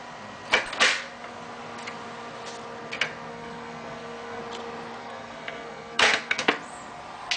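Custom desktop computer running with a steady fan hum. Sharp knocks and clatter from handling cut in twice about half a second in, again in a cluster past the middle, and once more near the end.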